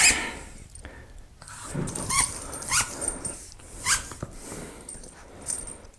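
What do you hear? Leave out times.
Small curly-coated dog making a series of short growls and whines, some rising in pitch, while playing with a ball in its mouth.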